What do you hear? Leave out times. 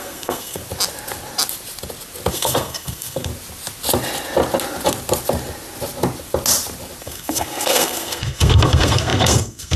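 Gloved hands cutting the outer sheath off electrical cables with a utility knife at a wall back box: scraping and slicing of the plastic sheath, rustling of the cables and gloves, and scattered knocks of the cables against the box.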